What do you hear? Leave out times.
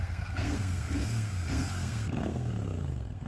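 Royal Enfield Shotgun 650's air- and oil-cooled 650 cc parallel-twin engine running just after starting.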